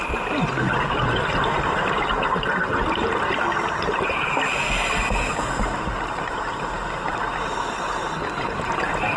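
Scuba divers' regulator breathing and exhaled bubbles heard underwater, over a constant fine crackle. Two longer breaths come about four seconds in and again near nine seconds.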